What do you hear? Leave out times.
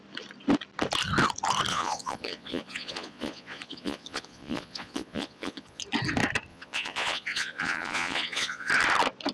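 Close-miked mouth sounds of biting and chewing: rapid, irregular clicks and smacks from lips and teeth held right at the microphone.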